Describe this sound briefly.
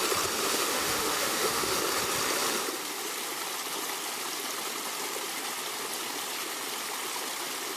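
Small rocky mountain creek splashing and trickling over stones in little cascades, a steady rushing of water.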